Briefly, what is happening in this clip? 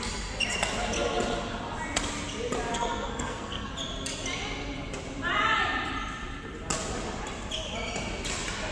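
Badminton being played in a large gym: sharp racket strikes on the shuttlecock at irregular intervals, with people talking around the courts throughout.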